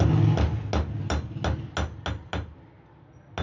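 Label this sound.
metal tapping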